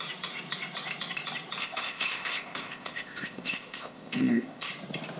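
A spoon scraping and clinking quickly against a bowl as beaten eggs are scraped out into a hot nonstick frying pan, many quick clicks over a faint sizzle.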